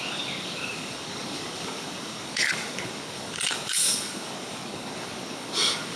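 Sharp clicks and knocks of Glock pistols and their magazines being handled on a bench: two close clicks about two and a half seconds in, a quick cluster of three a second later, and two softer ones near the end.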